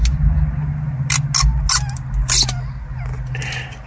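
Handling noise from a small plastic USB dongle and its cable being turned in the hands close to the microphone: several sharp clicks and light scraping, over a steady low hum.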